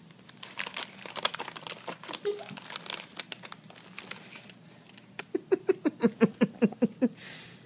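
A prairie dog rummages with its head inside a Cheetos bag, and the plastic snack bag crinkles and crackles in many small bursts. About five and a half seconds in, a quick run of about a dozen short pitched pulses, some six a second, is the loudest sound.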